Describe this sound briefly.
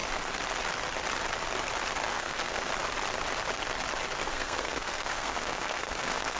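Heavy rain falling steadily: a dense, even hiss packed with the ticks of individual drops.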